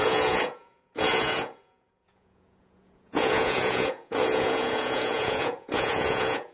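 Cordless drill driving a 15/16 socket on a mower blade bolt, run in six short bursts, the longest in the second half. The bolt does not break loose.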